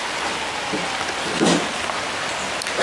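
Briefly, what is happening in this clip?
Steady fizzing hiss of nitric acid reacting with a cut-open lithium polymer (LiPo) pouch cell.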